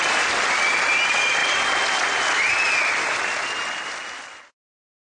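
Concert hall audience applauding, with a few whistles. The applause fades and cuts off abruptly a little before the end.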